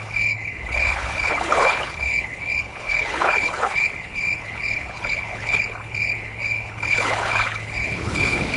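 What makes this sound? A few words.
crickets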